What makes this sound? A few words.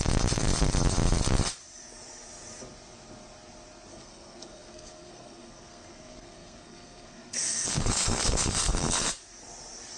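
welder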